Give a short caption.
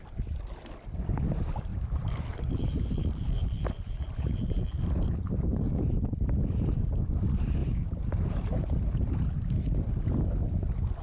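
Wind buffeting an action camera's microphone: a loud, gusting low rumble that swells and dips.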